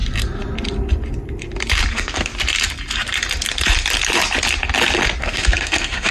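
Foil wrapper of a Panini Contenders football card pack crinkling and tearing as it is ripped open by hand. It gives a dense run of sharp crackles, loudest about two seconds in and again from about four seconds on.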